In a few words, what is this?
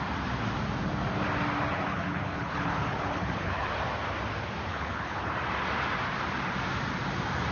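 airplane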